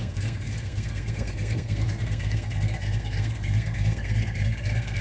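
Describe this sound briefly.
1973 Dodge Charger's engine idling steadily with a deep, even exhaust pulse.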